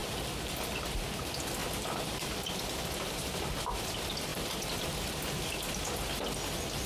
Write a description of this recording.
Rain drumming on the roof top of the public toilet in the City park of Maribor. Recorded with Zoom H4